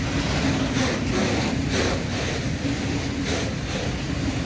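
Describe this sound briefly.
A train approaching and running past.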